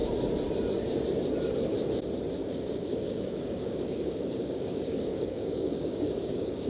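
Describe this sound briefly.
Steady chorus of forest insects: several high, even, pulsing trills, with a steady low hiss beneath.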